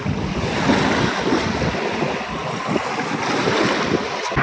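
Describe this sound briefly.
Wind buffeting the microphone over the wash of surf on the shore.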